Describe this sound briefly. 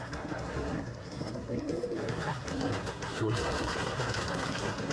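Domestic pigeon cooing on its nest, with light rustling of the straw nest material.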